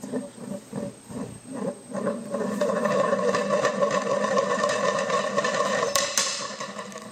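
Baby vocalizing: a few short low sounds, then a long, steady high-pitched hum or 'aah' held for about five seconds from around two seconds in, fading near the end.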